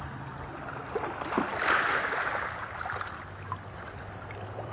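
Water sounds on open water: a steady hiss with a louder rushing surge about one and a half seconds in that lasts about a second, and a few small splashes around it.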